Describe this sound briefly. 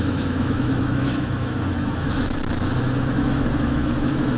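Mercedes-Benz Citaro city bus engine running steadily.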